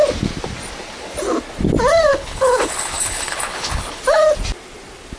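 Cats meowing: about four short meows, two of them close together in the middle. The sound cuts off suddenly about four and a half seconds in.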